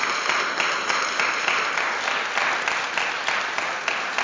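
Audience applauding: many hands clapping together in a steady, continuous run.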